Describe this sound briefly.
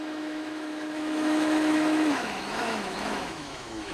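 Countertop blender running steadily as it purées a thick mixture thinned with ice water, its motor giving a steady hum.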